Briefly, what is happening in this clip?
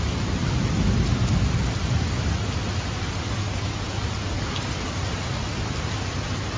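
Steady rain falling on puddled water and hard ground, an even hiss of countless drops.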